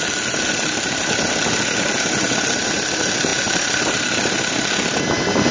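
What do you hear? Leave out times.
Belt sander running, with cast brass handle pieces pressed against the belt so the grinding grows harsher in several short passes.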